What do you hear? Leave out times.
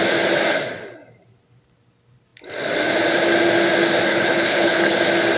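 Hair dryer blowing.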